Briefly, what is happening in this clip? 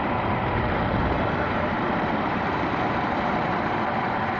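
A homemade wood lathe runs steadily with a wooden bowl spinning on it, while a handful of wood shavings is held against the turning bowl to burnish it to a shine.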